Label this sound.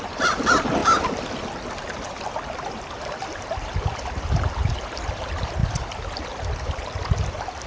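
gull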